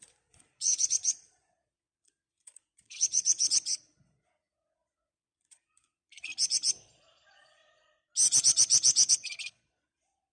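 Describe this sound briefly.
Caged flamboyan songbird singing its dense, rapid rattling trill ('ngebren').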